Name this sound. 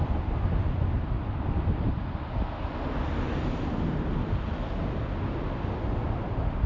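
car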